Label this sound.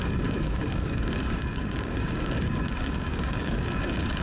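wind noise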